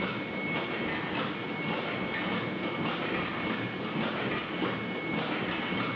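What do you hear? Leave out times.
LTRG-160 high-speed soft tube filling and sealing machine running: a steady, dense mechanical clatter from its rotary turntable and tube holders.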